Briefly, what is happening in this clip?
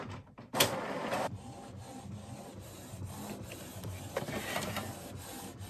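Canon Pixma TS9521C inkjet printer running its initial adjustment cycle. A few clicks and knocks come first.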